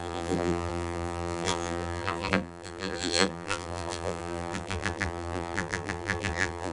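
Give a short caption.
Steel tools clinking and tapping against a diesel engine block while working at a cylinder liner.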